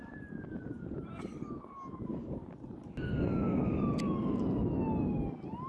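A siren wailing, its pitch sliding slowly up and then down. About halfway through it jumps higher and louder over a loud low rumble, then falls away and starts to rise again near the end.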